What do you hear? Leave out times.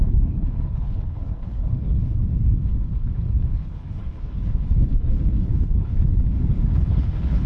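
Wind buffeting the microphone outdoors, a heavy, uneven low rumble, with indistinct voices in the background.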